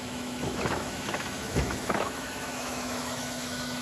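Kärcher B 150 R ride-on scrubber-sweeper running with a steady hum while its front sweeping brooms pick up debris: a quick series of clattering knocks from about a second in, the loudest just before the two-second mark.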